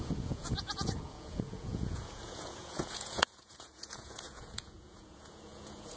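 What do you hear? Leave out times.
Goat bleating.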